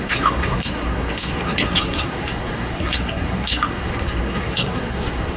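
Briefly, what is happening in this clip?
A person eating kimchi udon and pork cutlet close to the microphone: soft wet chewing with many small mouth clicks.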